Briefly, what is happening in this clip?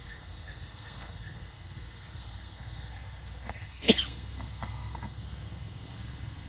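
Steady high-pitched insect drone.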